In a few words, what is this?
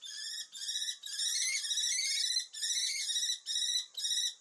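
kestrel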